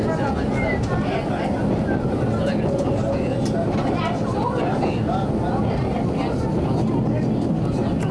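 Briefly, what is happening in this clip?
CP series 9500 diesel railcar running on metre-gauge track, heard from inside the front cab: a steady, loud mix of engine and wheel-on-rail noise with no pause or change.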